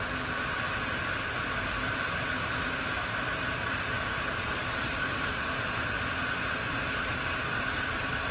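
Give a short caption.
Butane micro torch burning with a steady hiss of its jet flame.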